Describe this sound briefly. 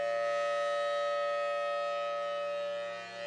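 Federal Signal Thunderbolt 1000T blower-driven rotating siren sounding a steady dual-tone alert: a loud two-note chord held at constant pitch, swelling and fading as the horn turns.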